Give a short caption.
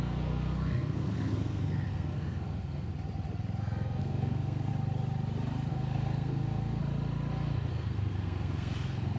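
Motor scooter ridden along a street, heard from the rider's seat.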